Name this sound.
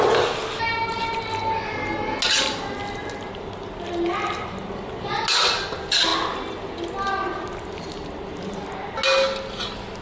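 wok stir-frying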